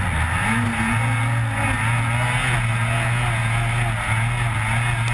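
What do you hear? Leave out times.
Lynx Rave RE 600 snowmobile's two-stroke engine running at speed along a trail, loud and continuous, its pitch rising and falling as the sled rides.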